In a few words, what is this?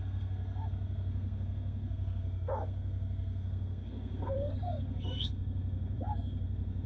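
vehicle engine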